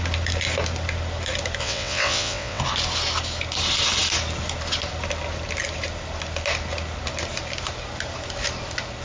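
Hands handling and folding a small cardstock box on a craft mat: scattered light clicks and taps, with a brief paper rustle about three and a half seconds in that ends in a sharper click.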